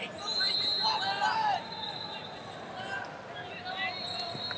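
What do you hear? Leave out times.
Wrestling shoes squeaking on the mat, with shouting voices in a large arena.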